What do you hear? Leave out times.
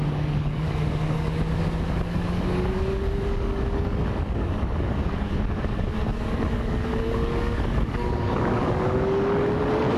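Kawasaki Z1000's inline-four engine under hard riding, its note rising and falling with throttle and gear changes, under heavy wind rush.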